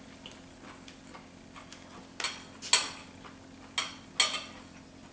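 Metal fork clinking against a ceramic serving bowl while picking up Brussels sprouts: about five sharp, short clinks at uneven intervals in the second half.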